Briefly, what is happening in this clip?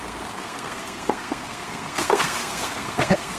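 Shallow creek running steadily over rocks, with a few short knocks and clatters.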